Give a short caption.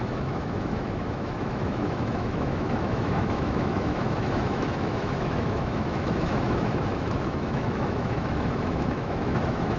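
Steady rain from a thunderstorm falling as an even hiss, with no clap of thunder.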